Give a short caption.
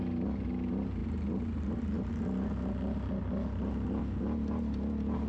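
ATV engine running steadily while riding.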